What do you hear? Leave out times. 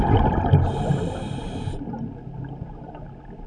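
A scuba diver's regulator breathing underwater.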